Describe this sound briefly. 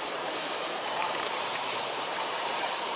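Steady high-pitched drone of insects.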